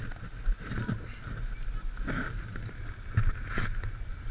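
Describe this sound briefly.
Skis sliding and scraping over packed, groomed snow, with scattered knocks from the skis and poles and a steady wind rumble on the camera microphone.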